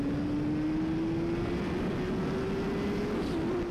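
Kawasaki Ninja H2's supercharged inline-four accelerating hard, its pitch climbing steadily, with a brief dip about three and a half seconds in, under heavy wind rush.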